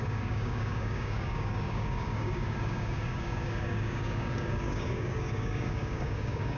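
A vehicle engine's low, steady rumble as a lowered pickup truck rolls slowly past.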